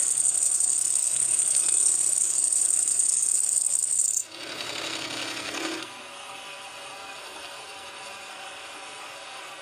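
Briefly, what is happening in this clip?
Small milling machine cutting a slot in metal with a half-inch end mill, a steady high-pitched whine over the cutting noise.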